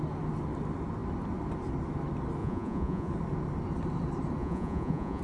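Steady low rumble of a vehicle in motion, with a low hum held through it.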